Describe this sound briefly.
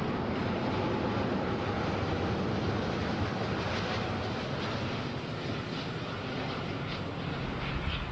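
Jet airliner engines running as airliners fly low over the runway: first an Airbus A380's four jet engines in a steady roar.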